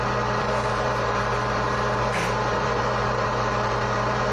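Steady background hum made of a few low held tones, with one brief faint scratch about two and a half seconds in.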